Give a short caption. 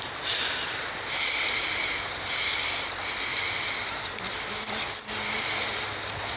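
Open-air lakeside ambience.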